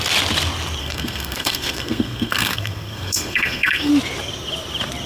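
Small birds chirping with a steady high pulsing trill in the background, and a few short sharp snaps and rustles from pointed gourds being picked off the vine, about one a second early on.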